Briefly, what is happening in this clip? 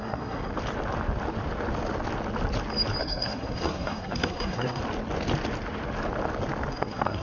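Loaded touring bicycle rolling over a loose, rocky gravel track: a steady crunch of tyres on stones with many small clicks and rattles from the bike.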